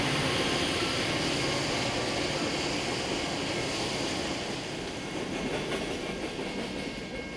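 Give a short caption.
CSX freight train rolling through a grade crossing, its rumble and wheel noise fading as it moves away. A crossing bell rings steadily over it.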